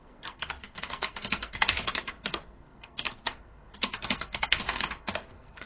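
Typing on a computer keyboard in quick runs of keystrokes with short pauses between, as a password is typed and then typed again.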